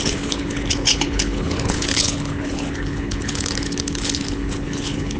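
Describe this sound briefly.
Knife blade cutting through dry bar soap.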